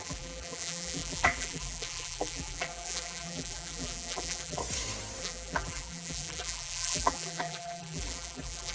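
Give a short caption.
Chopped shallots, garlic and spice paste sizzling in oil in a stainless steel pot as they are sautéed. A wooden spoon stirs them, scraping the pot and knocking against it now and then.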